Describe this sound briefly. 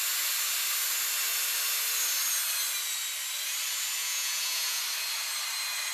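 Hydraulic pump running steadily, pressurising a hydraulic cylinder under load test in a press.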